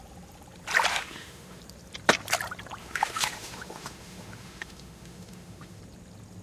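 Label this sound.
water splash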